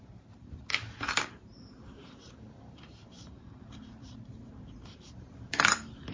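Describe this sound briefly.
Short rasping rustles of crochet yarn and fabric being worked with a tapestry needle and a wooden stick.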